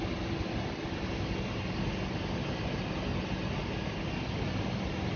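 Steady low machinery hum and rumble with a faint held tone, unchanging throughout.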